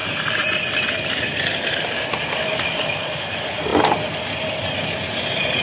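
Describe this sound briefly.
Märklin BR 89 live-steam model tank locomotive moving off under steam and running with its train: a steady hiss of steam and the rattle of wheels on the rails.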